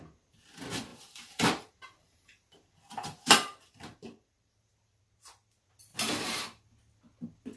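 Kitchen knife and cut fruit knocking and scraping against a stainless steel bowl: scattered clinks and scrapes, the sharpest about three and a half seconds in, and a longer scrape of about half a second near the end.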